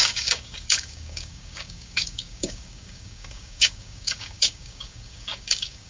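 Close-up eating sounds: chewing bacon-wrapped quail and sucking the meat off a small bone, with a dozen short wet smacks and clicks of the lips scattered through, over a faint steady low hum.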